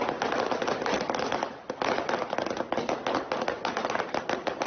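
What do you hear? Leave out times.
Many rubber balloons bursting one after another under a car's tyres as it rolls over rows of them: a dense, rapid string of sharp pops.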